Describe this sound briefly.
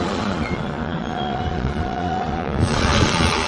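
Trinity Railway Express commuter train pulling into a station, its rumble growing louder.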